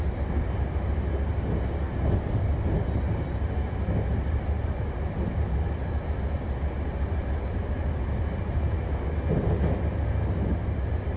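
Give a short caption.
Steady low rumble of a BART Legacy Fleet electric rapid-transit train running along the track, heard from inside the car.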